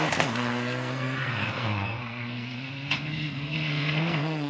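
Mitsubishi Lancer Evolution rally car's turbocharged four-cylinder engine running hard through a stage, tyres skidding on loose gravel. The engine note holds steady, drops about two seconds in and climbs back, with a sharp crack about three seconds in.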